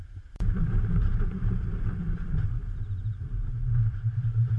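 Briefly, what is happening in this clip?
Strong typhoon wind buffeting the camera microphone.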